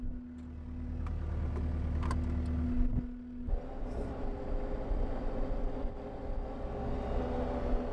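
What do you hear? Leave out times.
Skid steer engine running under load inside the cab while the bucket pushes snow, with a few knocks.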